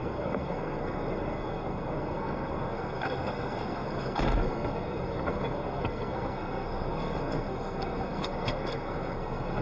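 Suzuki Jimny's driver door slammed shut about four and a half seconds in: one loud thud, with a sharper knock just before it and a few light clicks afterwards as the driver settles into the seat.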